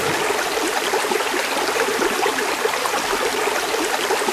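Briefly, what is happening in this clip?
Shallow mountain stream running over rocks: a steady rush of water.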